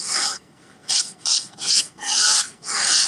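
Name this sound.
drawing on paper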